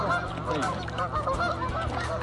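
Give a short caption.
A flock of waterfowl calling and honking without a break, many short calls overlapping.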